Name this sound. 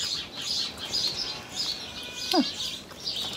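bird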